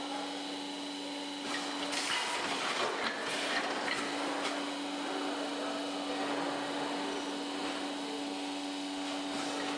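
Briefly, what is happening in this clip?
Vertical form-fill-seal packaging machine running, with repeated sharp clacks as its sealing jaws close and cut off filled bags, over a steady mechanical hum and hiss. A steady tone in the hum drops out for a while at times.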